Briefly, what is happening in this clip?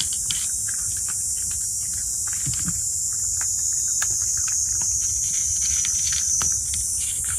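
Cat eating dry kibble from a dish: many small, irregular crunches and clicks, over a steady hiss.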